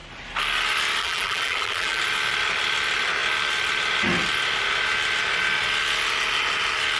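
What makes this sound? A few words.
hair clippers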